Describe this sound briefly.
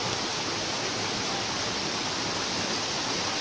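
A waterfall cascading over broad, shallow rock ledges: a steady, close rush of splashing water.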